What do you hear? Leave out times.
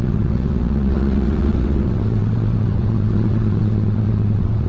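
Wonder Naruto sightseeing boat's engines running steadily under way, a loud even low drone, with the rushing of its churning wake.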